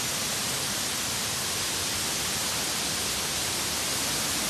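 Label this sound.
waterfall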